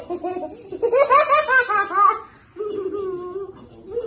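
Person laughing in quick bursts, followed by a long drawn-out vocal sound in the second half.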